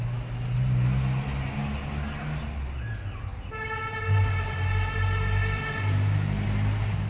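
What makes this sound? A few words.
vehicle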